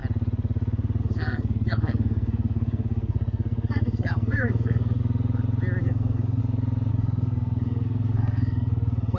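Farm motorbike engine running at low speed, a steady drone with a fast, even beat, as the bike creeps along behind the cows.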